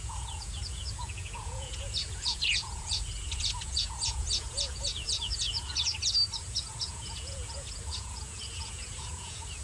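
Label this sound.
bird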